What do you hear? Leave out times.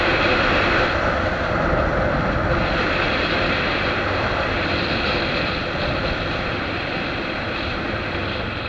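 Wind rushing over a helmet-mounted camera on a moving motorcycle, with the bike's engine running steadily underneath.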